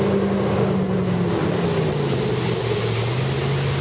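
MasterCraft ProStar ski boat's inboard engine running under way, over a steady rush of wind and water. Its note drops about halfway through and then holds lower.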